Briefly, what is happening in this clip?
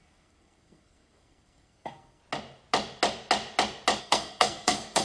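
Hammer blows on the old car's front bumper mounting as it is knocked loose for removal. Two single blows come first.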